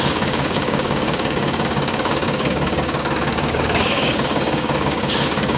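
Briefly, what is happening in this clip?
Tractor engine running steadily with an even, unbroken chug.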